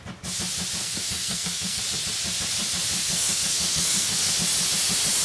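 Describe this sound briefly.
C12-class steam tank locomotive (C12 66) passing with its coaches.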